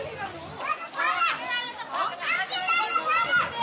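Children's high-pitched voices calling out and chattering, in two loud spells: one from about a second in and one through the second half.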